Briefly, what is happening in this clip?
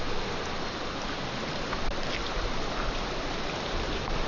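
Steady rush of a rocky mountain stream, with wind buffeting the microphone in low rumbles and a few sharp clicks of footsteps on loose stones.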